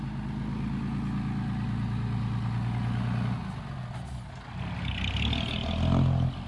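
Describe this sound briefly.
Diesel engines of a crawler excavator and a six-wheel dump truck running steadily while sand is loaded.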